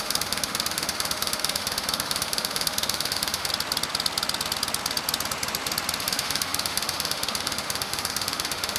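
Steady motor-vehicle engine noise with a fast, even pulse, from the passing motorcade.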